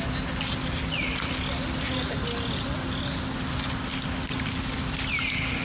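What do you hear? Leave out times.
Young monkeys splashing and wrestling in a shallow muddy pool.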